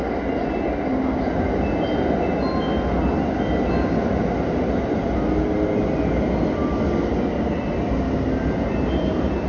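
Limited express Thunderbird electric train pulling into a station platform, its wheels and running gear giving a steady loud rumble.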